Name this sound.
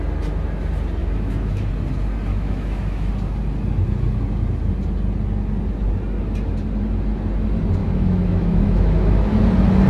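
compressed air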